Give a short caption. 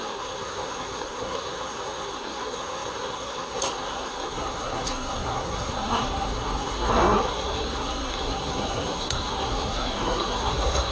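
Tram standing at a stop, heard from inside the car: its equipment hums steadily, with a few sharp clicks.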